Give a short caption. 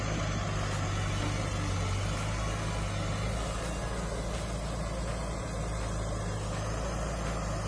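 Heavy diesel engine idling steadily, a low even hum.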